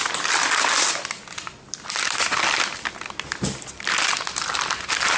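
Brown packing paper crinkling and rustling as it is pulled from a shipping box and handled, really loud, in irregular bursts with a brief lull about one and a half seconds in.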